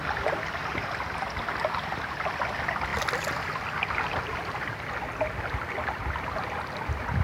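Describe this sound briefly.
Shallow stream water running over flat rock slabs, a steady even rush of water.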